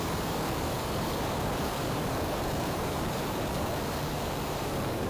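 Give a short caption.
Steady rush of wind over the microphone of a camera mounted on a 2.55 m RC Piper PA-18 in flight, with the steady hum of its electric motor (6S, 2.5 kW) and propeller underneath.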